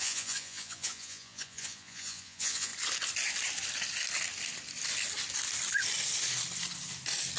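Dry fallen leaves and grass crunching and rustling underfoot in irregular bursts as a small puppy scampers through them.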